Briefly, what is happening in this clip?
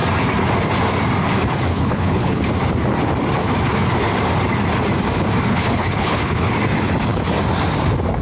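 WAP-5 electric locomotive's horn sounding one long blast as the train approaches.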